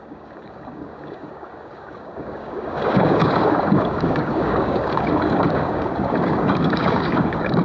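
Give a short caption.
River water rippling and splashing past a kayak's hull as it runs shallow riffles.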